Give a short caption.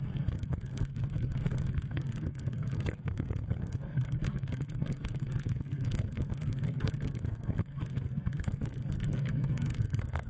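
Wind rushing over a mountain bike camera's microphone, with the rumble and rattle of the bike rolling fast down a dirt singletrack and a steady run of small knocks from the trail surface.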